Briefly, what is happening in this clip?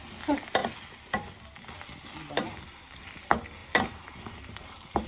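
Chicken pieces and sliced onions sizzling in oil in a frying pan, with irregular sharp knocks and scrapes as a wooden spatula stirs them.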